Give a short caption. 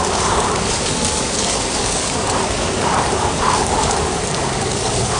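Looped ambience of steadily rushing falling water with a faint recurring chirp.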